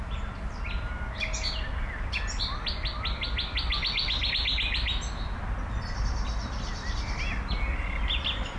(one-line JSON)
{"title": "Mauerweg, Kiefholzstr., Berlin, Deutschland - birds and ambience", "date": "2015-05-11 19:40:00", "description": "Mauerweg, former Berlin Wall area, now it's a nice park alongside ponds and a little canal. songs of nightingales, however not sure if it's not other birds imitating their songs.\n(Sony PCM D50, Primo EM172)", "latitude": "52.48", "longitude": "13.47", "altitude": "30", "timezone": "Europe/Berlin"}